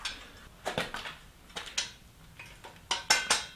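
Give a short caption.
Locking C-clamp pliers and steel parts clinking and clanking as pieces are clamped onto a steel frame: a string of separate sharp metallic clinks.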